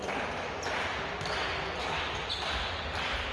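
Handball being played on a wooden indoor court: the ball bouncing and thudding on the floor amid players' footsteps, echoing in the large hall, with heavier low thuds near the end.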